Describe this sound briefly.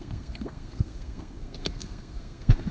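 Wind rumbling on the microphone, with a series of sharp knocks and scuffs of handling close to it.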